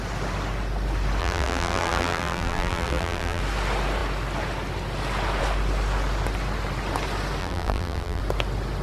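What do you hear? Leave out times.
Sea waves breaking on a beach.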